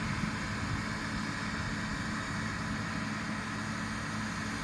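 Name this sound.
piling rig engine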